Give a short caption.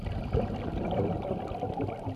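Scuba diver breathing underwater through a regulator.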